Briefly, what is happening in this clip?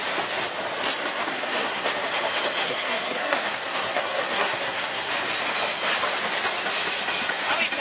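Intermodal freight train carrying highway trailers rolling past close by: a steady, loud rush of wheel-on-rail noise with the clickety-clack of wheels over rail joints.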